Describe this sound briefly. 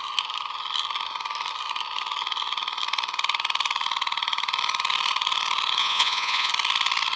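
Foreverspin metal spinning top spinning on a mirror: a steady high ringing hum, broken by many sharp clicks as the green marble knocks against it. The hum grows louder, swells briefly.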